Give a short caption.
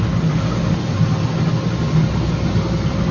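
A machine running steadily with a low, even hum and a faint steady whine above it.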